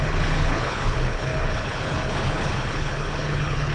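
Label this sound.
car engine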